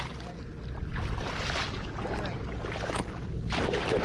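Wading through shallow flooded rice-paddy water: irregular splashing and sloshing strokes, the loudest near the end, with wind rumbling on the microphone.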